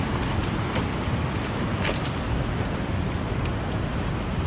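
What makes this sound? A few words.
river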